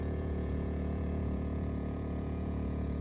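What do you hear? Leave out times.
Small petrol engine driving a long-tail boat propeller, running steadily under way.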